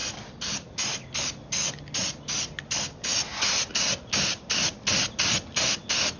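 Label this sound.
spray can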